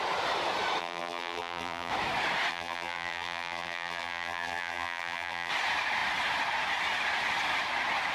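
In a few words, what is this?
train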